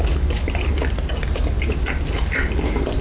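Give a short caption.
White chocolate egg being bitten and chewed close to the microphone: irregular sharp snaps of the chocolate shell breaking, with chewing and mouth sounds between.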